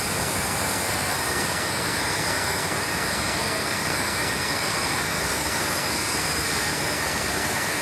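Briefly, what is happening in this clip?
Several Union Pacific diesel-electric freight locomotives idling together, a loud, steady engine noise that does not change.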